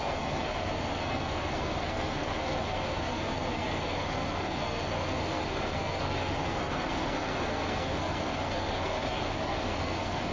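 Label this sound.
truck engine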